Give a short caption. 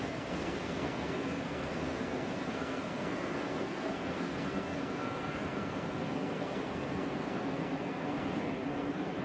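Peppercorn A1 Pacific steam locomotive 60163 Tornado moving slowly along the platform with its train: a steady noise of steam and wheels on rail.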